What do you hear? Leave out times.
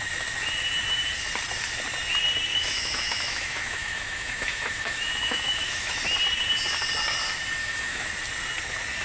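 Rainforest insect chorus: a steady high buzz and a constant shrill tone.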